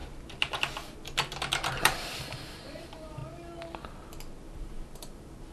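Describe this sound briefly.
Computer keyboard keys clicking faintly.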